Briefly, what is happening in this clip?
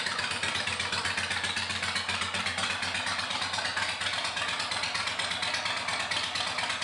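2005 Harley-Davidson Sportster 883 Custom's air-cooled 883 cc V-twin running at a steady idle through aftermarket exhaust pipes.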